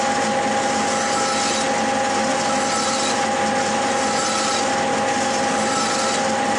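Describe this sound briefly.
A metal lathe running with a steady gear-and-motor whine while a flat hand file is drawn across a spinning steel shaft.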